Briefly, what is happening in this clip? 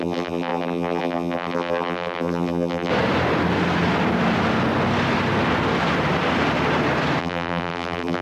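Steady street traffic noise of running vehicles.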